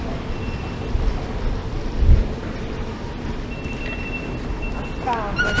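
Underground station concourse ambience with a low thump about halfway through and a thin high steady beep in the second half. Near the end come a few quick rising tones and a sharp clack as a ticket barrier is passed.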